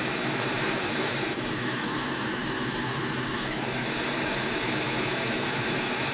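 Steady high-pitched hiss with no distinct events, and a faint high sweep that glides down and back up from about one to four seconds in.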